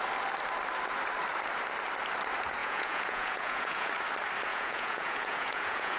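Audience applauding: many people clapping steadily, with a scatter of louder single claps standing out from the mass.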